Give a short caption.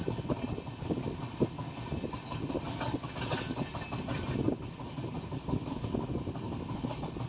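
Express passenger train running at speed, heard from an open coach doorway: a steady rumble with a constant fast rattle of wheels over the track.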